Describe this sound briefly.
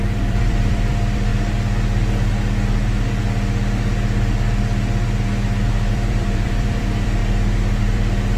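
Steady low electrical hum with an even hiss behind it, unchanging throughout, like a fan or appliance running in a small room.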